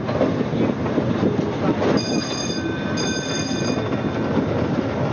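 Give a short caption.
Volk's Electric Railway car running along its track, heard from on board: a steady rumble and clatter of wheels on the rails.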